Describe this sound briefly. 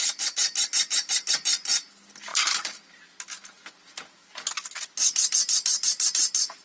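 Flat hand file scraping across the edges of a small steel block clamped in a bench vise, in quick runs of strokes broken by short pauses. This is cleaning up the freshly cut part.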